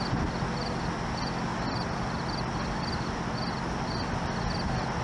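An insect chirping in an even rhythm, about two short high chirps a second, over a steady outdoor rumble of wind and distant noise.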